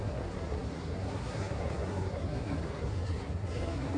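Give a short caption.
Freight train of covered hopper wagons rolling past: steady low rumble of steel wheels on the rails, with scattered clicks and knocks from the wheels and running gear.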